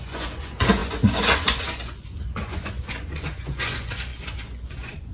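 Rustling and crinkling of packaging and cardboard as items are handled inside a shipping box, busiest about a second in, then lighter, scattered rustles.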